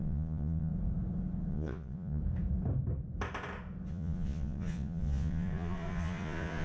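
Steady low workshop hum, with a few sharp clicks and knocks of metal parts being handled at the bench about one and a half, two and a half and four and a half seconds in.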